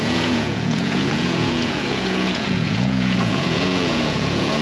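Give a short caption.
Fiat Panda 4x4's engine running under load, its pitch rising and falling again and again as the throttle is worked.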